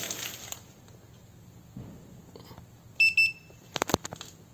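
Handheld infrared thermometer giving two short high beeps about three seconds in as it takes a reading, followed by a few sharp clicks. A brief rustle of handling is heard at the start.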